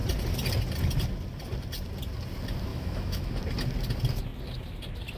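A vehicle's engine pulling under acceleration, a steady low rumble with scattered knocks and rattles.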